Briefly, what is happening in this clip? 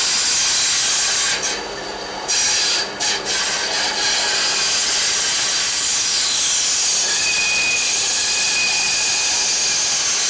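A power tool cutting into a metal workpiece: long, loud stretches of harsh cutting noise.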